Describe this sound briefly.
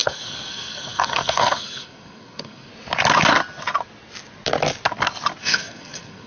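Small plastic drill tray of resin diamond-painting drills being handled and set down.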